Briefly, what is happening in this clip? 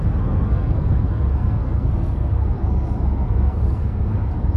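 Steady road and engine noise heard inside a car's cabin while driving at highway speed, a low, even rumble.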